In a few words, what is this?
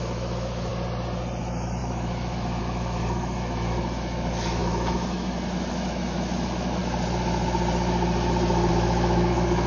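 diesel engine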